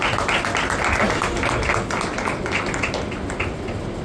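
Scattered audience applause: many hands clapping irregularly, thinning out near the end.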